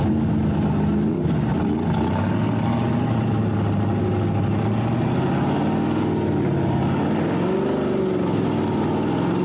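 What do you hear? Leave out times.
Lifted Chevy pickup's engine revving up and down as it wades through a river, with water splashing around its big mud tires.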